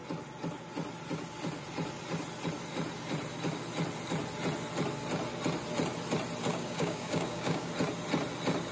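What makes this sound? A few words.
wire straightening machine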